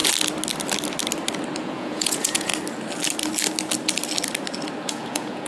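Clear plastic packaging crinkling as donut squishy toys sealed in it are handled and turned over, in irregular crackles.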